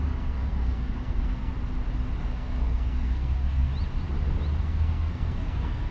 Kamogawa river, Kyoto - river flow, ambience